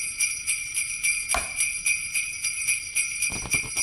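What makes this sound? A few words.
sleigh bells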